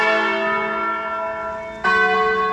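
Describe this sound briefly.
Church tower bells ringing, struck one at a time at different pitches, each stroke ringing on and slowly dying away. One stroke comes early.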